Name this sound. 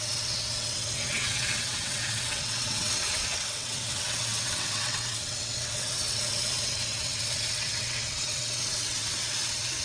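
garden hose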